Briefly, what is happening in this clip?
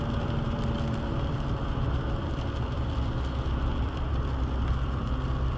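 Steady road noise from inside a car driving on a wet highway in rain, the low rumble of tyres and engine with rain on the windshield and a few brief knocks.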